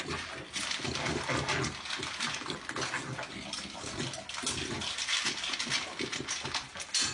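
A puppy eating dry kibble from a bowl: busy, irregular crunching and chewing.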